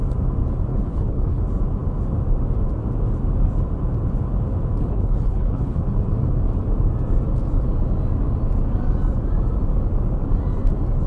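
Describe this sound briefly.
Steady low rumble of a car driving at road speed, its engine and road noise heard from inside the cabin.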